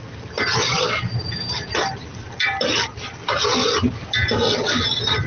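Food being stirred in a cooking pot: a utensil scraping through it in short strokes, with about five sharp knocks of the utensil against the pot.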